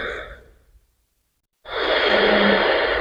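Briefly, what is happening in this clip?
A woman breathing deeply through the nose.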